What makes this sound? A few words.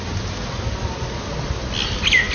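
bird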